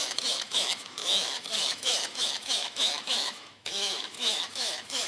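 Trigger spray bottle squirting cleaner onto a car hood: quick repeated sprays, about two a second, each a short hiss, with a brief break about three and a half seconds in.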